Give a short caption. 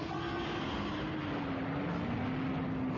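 Loud, steady roaring rumble with a low drone that sags slowly in pitch: a science-fiction soundtrack effect of fire and destruction.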